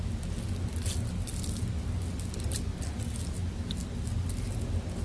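Soft squishes and pats of bare hands shaping wet minced beef into a burger patty, over a steady low hum.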